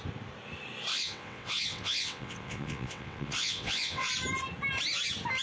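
Indian ringneck parakeets screeching: a few sharp, high calls in the first two seconds, then a quick run of calls from a little past halfway.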